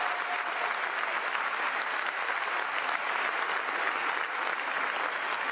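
Audience applauding with steady, dense clapping at the close of an orchestral piece.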